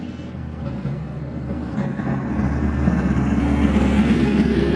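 Drag-prepped Honda Civic's engine idling, growing steadily louder as the car rolls up close.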